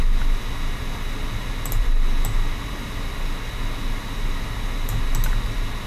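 Computer mouse clicks: about ten short sharp clicks, some in quick pairs, over a faint low hum.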